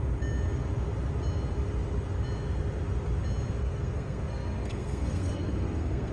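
Steady low rumble and hiss inside the cabin of a 2008 Volkswagen R32, its 3.2-litre VR6 engine idling. A brief high hiss about five seconds in.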